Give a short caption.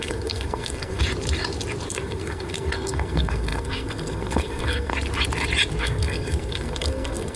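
A kitten chewing and biting raw fish steaks, with many irregular wet smacks and crunchy clicks as it bites through the flesh.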